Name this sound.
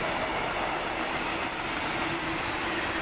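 freight train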